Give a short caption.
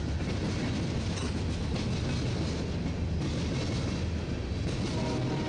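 A BNSF diesel freight locomotive passing close by.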